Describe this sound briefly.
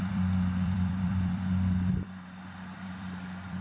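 Kubota DC-70 Plus rice combine harvester running steadily under load as it cuts and threshes.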